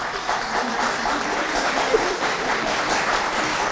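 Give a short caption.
Audience applauding and cheering.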